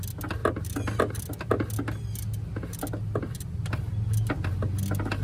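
Light metallic clicks and rattles, irregular and many, as a loosened alternator mounting bolt is turned out by hand and the loose alternator shifts in its bracket. A steady low hum runs underneath.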